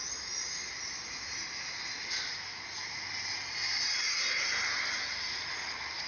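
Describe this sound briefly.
Electric 1:10 scale RC touring car running laps. Its motor whines, rising sharply in pitch again and again as it accelerates, and the sound swells each time the car passes close by.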